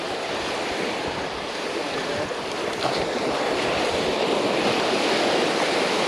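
Ocean surf washing up the beach: a steady rush that swells over several seconds and eases slightly near the end.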